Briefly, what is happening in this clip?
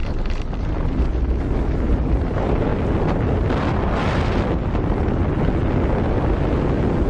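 Wind rushing hard over the microphone.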